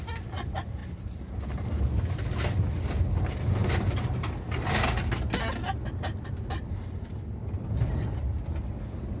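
Volkswagen Amarok driven hard on a dirt track, heard from inside the cab: steady engine and road rumble, with scattered knocks from the rough surface.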